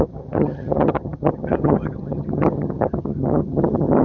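Wind buffeting the microphone in uneven gusts, a rough noise broken by many sharp irregular blasts.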